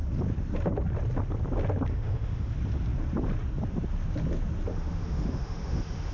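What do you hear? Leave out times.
Heavy wind buffeting on an action camera's microphone while riding a cargo bike, a loud, uneven low rumble with scattered knocks and bumps.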